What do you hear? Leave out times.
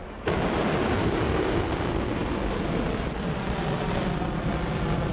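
Ballistic missile launch: a few sharp cracks.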